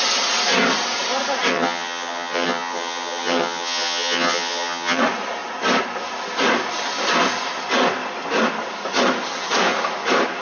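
LMS Stanier Black Five 4-6-0 No. 45407 steam locomotive pulling away with a train. Its exhaust beats quicken from about one a second to about two a second as it gathers speed, over a steady hiss of steam.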